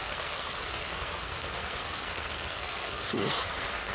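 Steady rain falling, heard as an even hiss, with a brief low voiced sound from a person about three seconds in.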